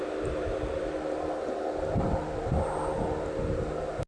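Low rumbling background noise with a faint steady hum and a few soft low thumps, the clearest about two seconds in and again near three seconds.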